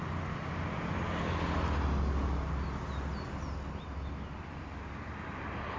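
Road traffic rumble from passing motor vehicles, swelling to its loudest about one and a half seconds in and easing off again.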